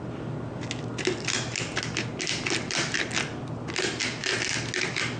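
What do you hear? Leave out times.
Seasoning being shaken from a small metal spice tin over lobster tails.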